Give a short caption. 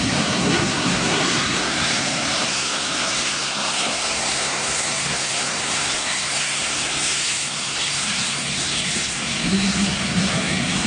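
Steam locomotive running tender-first through a station, with a steady hiss of steam.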